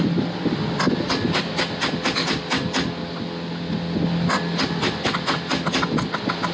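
Rapid light hammer taps on metal, about five a second, driving a valve guide into a cast-iron cylinder head. The taps come in two runs, pausing for about a second and a half a little past the middle.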